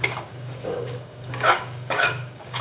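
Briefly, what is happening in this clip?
Stainless-steel ladle scraping and clinking against the sides and bottom of an aluminium pressure cooker, stirring spice powder into frying vegetables. The strokes come irregularly, as short scrapes and knocks.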